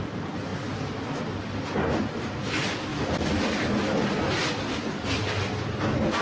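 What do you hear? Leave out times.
Masking tape being pulled off a painted wall in a series of short ripping rasps.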